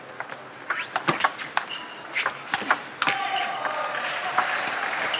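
Table tennis rally: the ball clicks sharply off the bats and the table in quick succession. About three seconds in, the crowd in the hall breaks into cheering and applause.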